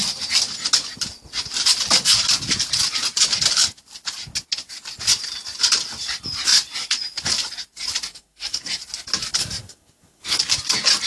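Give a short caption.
Two dogs, a Basenji puppy and a small terrier, play-fighting on a wooden deck: rapid scrabbling and pattering of claws and paws on the boards, coming in two busy stretches with quieter shuffling between and after.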